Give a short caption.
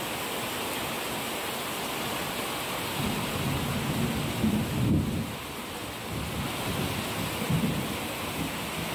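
Heavy rain falling steadily.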